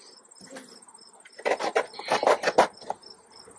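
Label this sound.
cricket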